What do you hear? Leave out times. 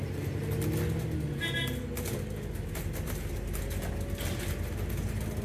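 Alexander Dennis Enviro400 MMC double-decker bus heard from inside the passenger saloon while under way.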